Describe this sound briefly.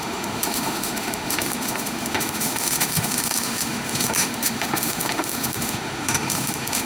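Crinkling and rustling with many scattered sharp clicks and clinks, as of things being handled.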